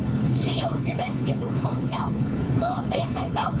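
Inside a KiHa 283 series diesel express railcar under way: the diesel engine and running gear give a steady low hum beneath a recorded Chinese-language passenger announcement, which is the loudest sound.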